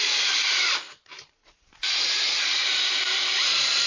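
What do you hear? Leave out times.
A few quick hammer taps on a drywall anchor.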